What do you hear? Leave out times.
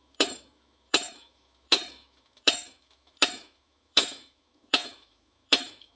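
Hand hammer striking a red-hot steel bolo blade on a small anvil block: sharp metallic clangs, each with a high ring.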